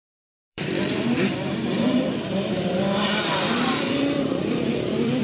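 Small 50cc two-stroke motocross bike engines revving up and down on the track, their pitch wavering as the throttle opens and closes. The sound starts about a second in.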